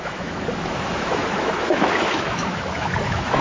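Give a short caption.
Sea water rushing and splashing past a sailboat's hull as it sails through choppy waves, with wind and a few light knocks.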